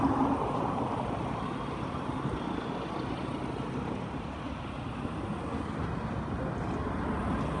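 Steady road traffic noise from passing cars and motorcycles.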